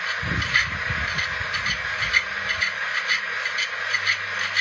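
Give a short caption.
A hand chisel scraping a spinning log on a wood lathe as it is turned into a drum shell.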